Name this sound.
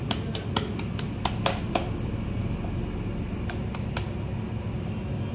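dough patting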